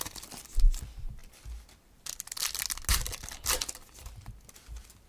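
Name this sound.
card pack wrapper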